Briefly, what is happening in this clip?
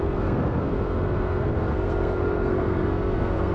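Motor scooter engine running at a steady cruising speed, with wind on the microphone.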